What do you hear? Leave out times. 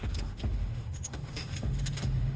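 Stud-welder dent puller working on a steel car fender: a string of sharp clicks and metallic clinks from the welding tip and slide hammer on the sheet metal, over a low electrical hum.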